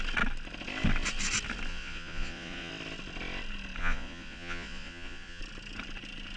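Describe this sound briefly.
Dirt bike engine running while ridden over rocky ground, its revs rising and falling several times.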